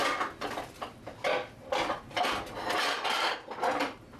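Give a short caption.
Chicken and potatoes frying in a creamy sauce in a frying pan, with a faint steady sizzle that slowly fades. A utensil stirs and scrapes against the pan in short bursts.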